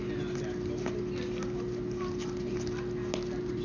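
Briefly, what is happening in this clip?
Glossy trading cards handled and flipped through in a stack, giving scattered faint clicks and light card-on-card contact.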